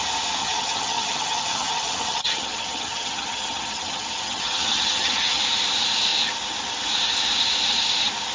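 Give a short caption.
Belt grinder running with a steady hiss and whine while a knife's pocket clip is held against the belt.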